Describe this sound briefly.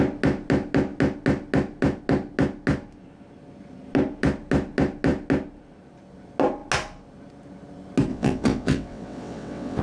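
Eggs being beaten in a glass measuring jug.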